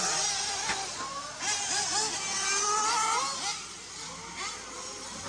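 Several 1/8-scale nitro RC buggy engines whining at once, their pitch rising and falling as they accelerate and slow, a little quieter near the end.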